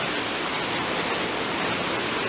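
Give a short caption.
Artificial waterfall cascading over rocks into a pool: a steady, loud rush of falling and splashing water.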